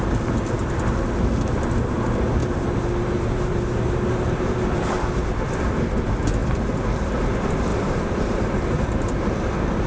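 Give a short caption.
1967 Plymouth Barracuda's V8 engine running as the car drives along, heard from inside the cabin along with tyre and road noise.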